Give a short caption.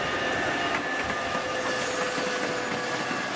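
Freight cars rolling past with a steady rumble and clatter on the rails.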